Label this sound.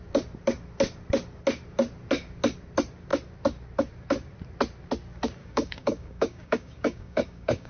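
stick beating stalk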